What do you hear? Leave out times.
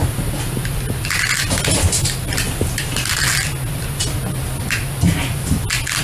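A plastic 3x3 Rubik's cube being turned by hand: irregular runs of quick clicking turns, with short pauses between sequences.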